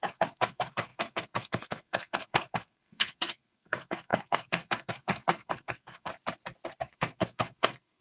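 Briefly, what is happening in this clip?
Sea sponge loaded with acrylic paint being dabbed rapidly onto a paper journal page.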